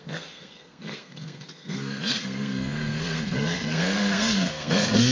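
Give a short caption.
Yamaha YZ250 two-stroke dirt bike engine revving on a run-up, the pitch rising and falling with the throttle.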